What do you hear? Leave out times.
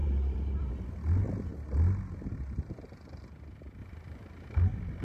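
Long-tail boat engine running with a steady low drone as the boat crosses open water.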